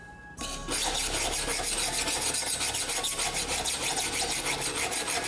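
Steel knife blade scraped rapidly back and forth across a coarse diamond sharpening stone (about 320–400 grit), a steady rasping of about five strokes a second that starts about half a second in. The edge is being ground back in to raise a burr.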